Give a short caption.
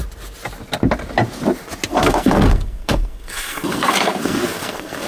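Handling sounds of folding down the rear seats of a Land Rover Defender 110 and laying a camping mattress over them: clunks and clicks of seat backs and latches.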